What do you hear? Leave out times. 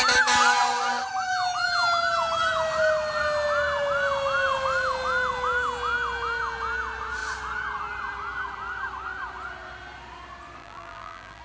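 Several emergency-vehicle sirens sounding at once.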